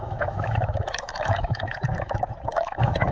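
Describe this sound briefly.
Muffled underwater bubbling and gurgling of river water heard through a GoPro in a dive housing, with scattered clicks and low rumbles.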